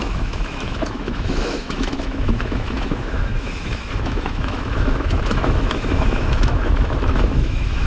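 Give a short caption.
Mountain bike rolling fast down a loose dirt trail: wind rushing over the microphone over a steady rumble from the tyres, with a few sharp knocks as the bike hits bumps.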